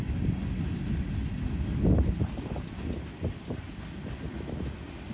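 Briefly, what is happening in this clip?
Freight train cars, mostly tank cars, rolling past: a steady low rumble of steel wheels on rail with scattered clacks and knocks.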